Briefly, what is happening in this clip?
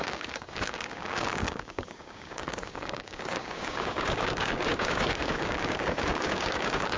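Plastic potting-soil bag crinkling and rustling as gloved hands scoop and pour soil into a stone container, with soil pattering and scraping.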